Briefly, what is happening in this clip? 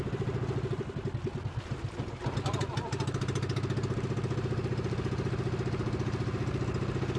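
Outrigger fishing boat's small engine running steadily under way.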